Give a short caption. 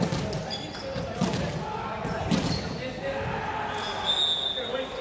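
A volleyball bouncing a few times on a hardwood gym floor, echoing in a large hall.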